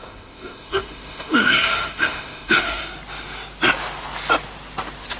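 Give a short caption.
A man's heavy, wheezing breaths and gasps, with a few sharp clicks in between.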